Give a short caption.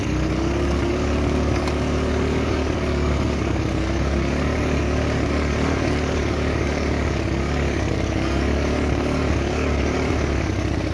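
Small vehicle engine running while driving along a dirt road. It holds moderate revs, with its pitch rising and dipping a little as the throttle changes.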